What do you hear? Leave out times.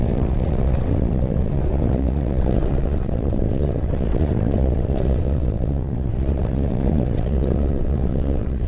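Loud, steady rush of wind buffeting the microphone of a glider-mounted camera during hang-glider flight, a deep rumble without breaks.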